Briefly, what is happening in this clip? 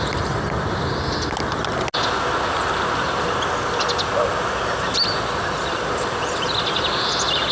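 Scattered short chirps and calls of small songbirds over a steady outdoor background hiss.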